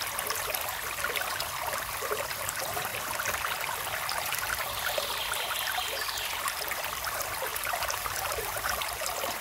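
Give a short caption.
Small brook trickling over a mossy step in a little cascade and splashing onto stones in a shallow pool, a steady babble of running water.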